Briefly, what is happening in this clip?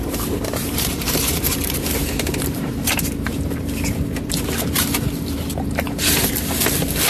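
Brown paper takeout bag rustling and crinkling as hands handle the food inside it, with a steady low hum underneath.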